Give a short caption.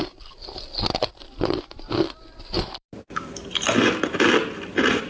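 Ice being bitten and chewed close to the microphone.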